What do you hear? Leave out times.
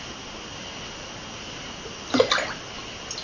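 Liquid coffee creamer poured from its bottle into a plastic measuring cup and into a glass jar of cold coffee: a faint trickle over a steady low hiss.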